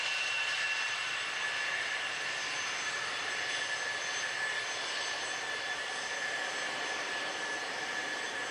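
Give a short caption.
Bombardier Challenger 350 business jet's twin Honeywell HTF7350 turbofans whining as it rolls down the runway, with a steady high whine over a jet rush. The sound fades steadily as the jet moves away.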